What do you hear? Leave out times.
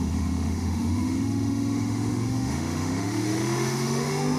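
Big-block Ford V8 in a mud-racing truck, loud throughout.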